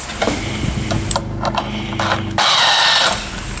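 A small machine running with a steady low hum and rapid clicking, then a louder rushing burst of noise for under a second, about two and a half seconds in.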